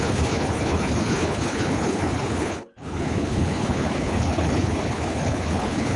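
Ocean surf breaking and washing up the beach, a steady rush of noise that cuts out for a moment about three seconds in.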